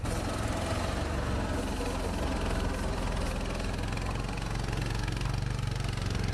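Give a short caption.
The engine of a 1970s Amphicat six-wheel amphibious ATV running steadily under load as the machine drives over dirt and sand.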